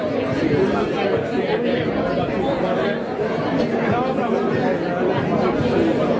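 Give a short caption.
Background chatter of many people talking at once in a large, echoing hall, steady throughout.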